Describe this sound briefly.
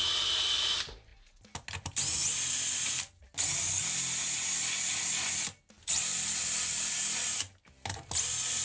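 Cordless drill with a countersink bit grinding the heads off the rivets that hold the window regulator's gear cover. It runs in about five bursts with short pauses between them, and some bursts start with a rising whine.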